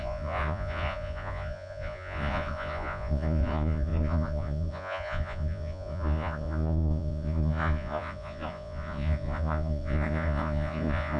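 Legs wading through shallow, thick muddy water, with irregular sloshing and splashing and the wet squelch of feet pulling out of mud.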